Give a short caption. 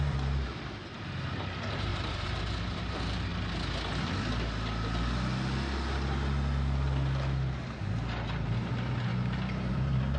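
Diesel engine of heavy grading equipment running up close, its pitch shifting as the machine works.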